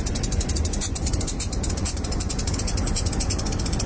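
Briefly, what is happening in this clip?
Pakistan Railways GEU-20 diesel-electric locomotive running close by: a steady low rumble under a fast, even mechanical clatter.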